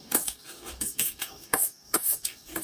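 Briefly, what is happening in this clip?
Eating sounds: a fork clinking and scraping on a stainless steel plate, with slurping and chewing of noodles and pork.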